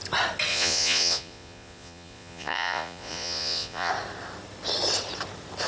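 Close-up eating sounds: a spoon clinking against a dish, soup slurped and momos chewed, in several short bursts with pauses between.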